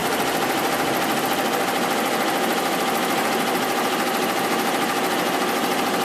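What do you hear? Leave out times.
Tajima commercial multi-needle embroidery machine stitching a placement guide line.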